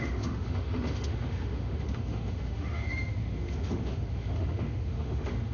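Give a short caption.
Toy train running on its narrow-gauge track, heard from inside its open carriage: a loud, steady low rumble from the engine and running gear, with irregular clicks and knocks from the wheels and rattling carriage.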